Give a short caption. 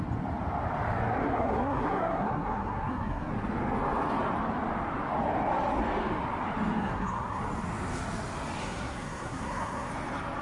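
Road traffic on a city street: cars and other motor vehicles driving past under a steady rumble.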